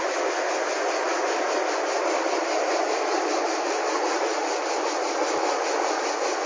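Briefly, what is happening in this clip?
Fast-flowing river water rushing steadily past the rocks of the bank, an even hiss that keeps a constant level.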